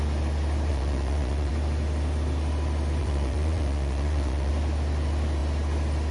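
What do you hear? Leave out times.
Large band sawmill running steadily as its blade cuts through a big log, a loud, unbroken machine noise over a steady low hum.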